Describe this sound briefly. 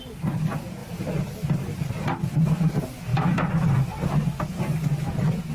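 Large batch of beef biryani cooking in a big pot: a steady sizzle and hiss.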